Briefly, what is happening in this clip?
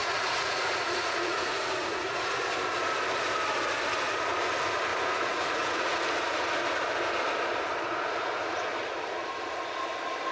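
Boeing 787 Dreamliner's jet engines at take-off power during the take-off roll.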